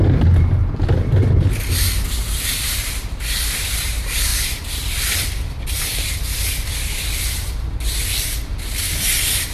Maybachufer, weekly market - cleanup after market
weekly market at maybachufer, berlin, 13.06.2008, 19:50. after the market, workers scratching resistant dirt from the streets with iron rakes.
13 June 2008, 19:50